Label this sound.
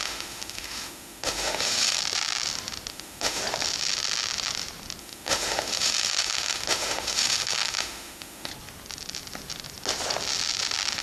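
fireworks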